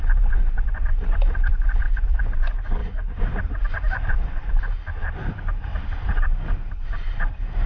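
Mountain bike riding downhill over a rough, rutted dirt trail: a steady low wind rumble on the camera microphone, with constant rattling and frequent short knocks from the bike over roots and bumps.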